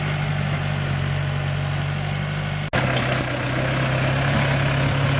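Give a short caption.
Tractor's diesel engine running steadily.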